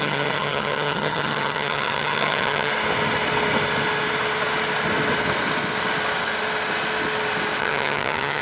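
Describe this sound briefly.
Kubota M6040 tractor's four-cylinder diesel engine running steadily under load as it pulls a trailer of rice sacks through mud.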